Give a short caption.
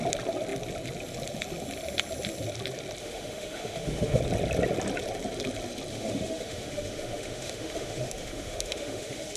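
Scuba diver breathing through a regulator, heard underwater through a camera's waterproof housing.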